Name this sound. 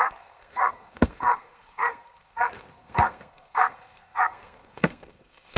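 dog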